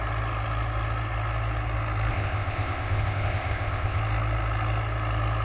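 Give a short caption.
Standard 460 DI tractor's diesel engine running steadily while it pulls a seed drill across the field.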